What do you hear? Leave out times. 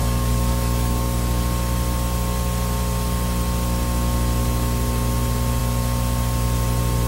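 Steady electrical mains hum with a faint hiss, a low buzz made of several evenly spaced tones.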